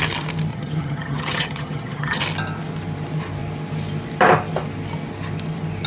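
Metal spoon clinking and scraping against a stainless steel cooking pot while rice and black-eyed peas are spooned in, with one sharp, loud clank a bit over halfway through. A steady low hum runs underneath.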